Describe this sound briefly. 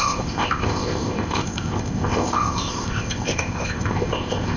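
Close-up eating sounds: wet chewing and smacking on a meatball-stuffed squid, squelchy tearing of the saucy squid by gloved hands, and a spoon clinking against ceramic bowls. The short clicks and smacks come irregularly throughout.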